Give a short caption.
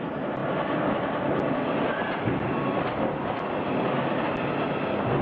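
Hydraulic concrete block making machine running its vibrator while the press head bears down on the mould, compacting the concrete into blocks. A loud, steady mechanical din with no breaks.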